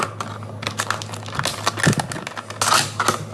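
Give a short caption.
Stiff clear plastic blister packaging being handled and pried at, giving irregular sharp clicks and crinkles.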